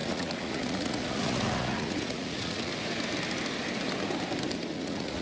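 Steel wheels of a 7½-inch-gauge ride-on miniature train rolling along the track: a steady rattling rumble with fast, fine clicking. It swells slightly about one and a half seconds in as a small locomotive passes on the next track.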